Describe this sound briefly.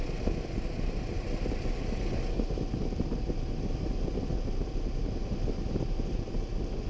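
Motorcycle running steadily at cruising speed under a dense rush of wind noise on the camera.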